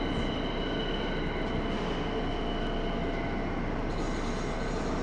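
R160 subway train entering an underground station and running past the platform: a loud, steady rumble of the cars, with several steady high-pitched tones held over it.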